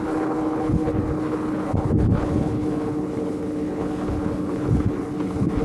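A steady mechanical hum of several even tones at once, with irregular low thumps on the microphone, the strongest about two seconds in.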